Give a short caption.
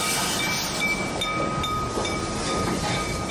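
Danish class F 0-6-0T steam tank locomotive No. 656 running slowly into the station with its coaches.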